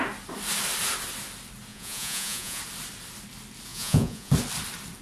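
Cardboard and plastic wrapping rustling and scraping as a wrapped refractor telescope is pulled out of its box. Two soft thumps about three and a half seconds in as the wrapped telescope is set down on a table.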